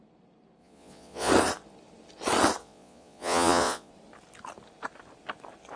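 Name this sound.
eating noodles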